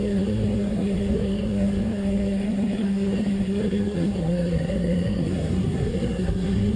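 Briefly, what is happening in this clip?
BMW S 1000 RR's inline-four engine heard from a camera mounted on the bike, running at moderate throttle. Its note climbs slowly for most of the stretch.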